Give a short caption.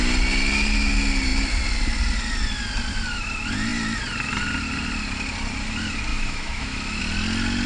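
Triumph adventure motorcycle engine under way on a dirt track, its revs rising and falling repeatedly as the throttle is opened and closed.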